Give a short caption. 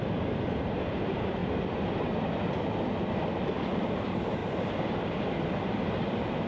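A C class diesel-electric locomotive, a turbocharged EMD V16, passes with a deep engine drone and a steady high whine.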